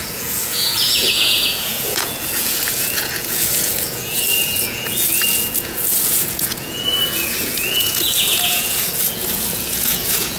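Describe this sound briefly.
Small birds chirping again and again in short arching notes.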